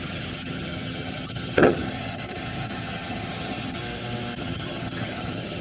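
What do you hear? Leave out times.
Ultrasonic cleaner running with a steady electrical buzz and a pulsing hum over a faint hiss, cleaning varnish out of small-engine carburetor parts in degreaser.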